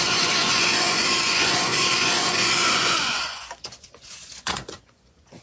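Handheld hot-air dryer blowing steadily with its fan motor whirring, drying ink on a paper journal page. About two and a half seconds in it is switched off and the motor winds down, followed by a few light knocks.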